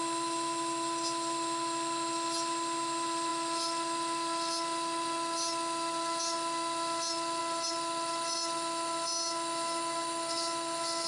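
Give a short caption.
2.2 kW water-cooled CNC spindle spinning up.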